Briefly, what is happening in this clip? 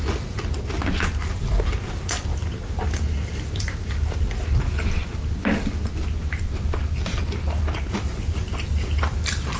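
Close-miked eating of toasted garlic cheese bread.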